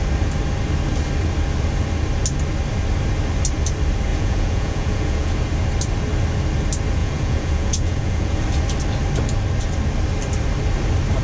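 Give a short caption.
Steady flight-deck noise of a Boeing 737-800 on the ground with its CFM56 engines running: a low rumble under an even air-conditioning hiss.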